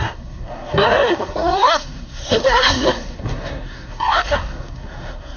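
A woman's breathy gasps and short giggles, several in quick succession, their pitch sliding up and down.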